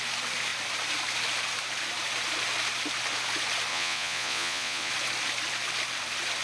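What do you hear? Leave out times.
Small waterfall splashing steadily down over rock ledges, a continuous rushing hiss of falling water.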